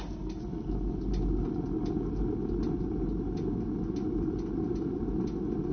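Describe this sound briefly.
Gravity-fed wood pellet burner running: a steady low rush of the fan-drawn pellet fire and its exhaust fan, with light crackling from the burning pellets.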